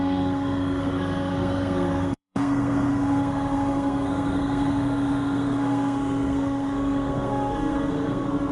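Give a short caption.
Caterpillar V8 diesel engine of a CMI PR-500FL asphalt milling machine running steadily with a constant pitched drone.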